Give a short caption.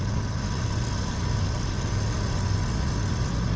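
Precision Matthews PM-25MV benchtop milling machine running steadily, taking two cutting passes across an aluminium part.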